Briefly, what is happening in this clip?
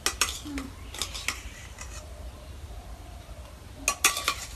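Stainless steel bowls and plates clinking, with a spoon scraping, as fried potatoes are served onto a plate of rice. The clinks are scattered.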